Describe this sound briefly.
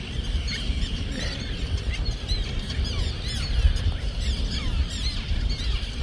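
A colony of terns calling constantly in alarm over their nesting area: many harsh, overlapping calls with no break, warning an intruder away from the nests. A low rumble runs beneath them.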